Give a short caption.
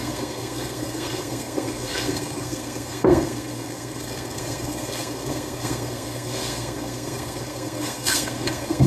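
Homemade French fries frying in hot oil in a stovetop pot, a steady sizzle, under clinks and clatter of a utensil, a pot lid and a plate.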